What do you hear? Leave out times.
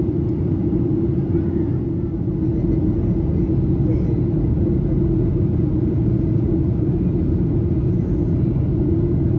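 Steady in-flight cabin noise of a Boeing 737-800 heard from a window seat over the wing: the drone of its CFM56 engines and rushing air, with a steady hum running through it.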